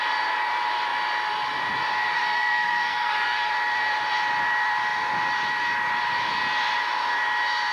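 Ilyushin Il-62M's four rear-mounted Soloviev D-30KU turbofans running at taxi power: a steady jet whine over a rushing hiss.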